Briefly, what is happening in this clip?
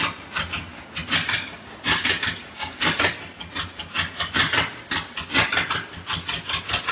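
Antique flywheel engine firing, each stroke a sharp exhaust pop over other old engines running.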